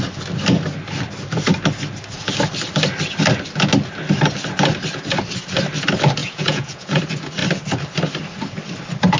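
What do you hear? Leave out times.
Irregular clicks, taps and light knocks of hand tools and small parts being handled at a car's steering column, with a faint steady low hum underneath.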